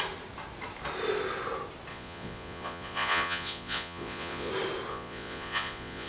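Ceramic floor tiles clinking and scraping against each other as a loose tile is shifted and pressed into place by hand; several short clicks.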